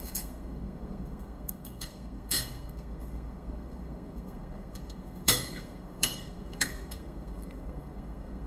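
A metal fork and spoon clinking and scraping against a ceramic plate while the last of the spaghetti sauce is scooped up: a few light clinks, then three sharper clinks close together a little past halfway, the first the loudest.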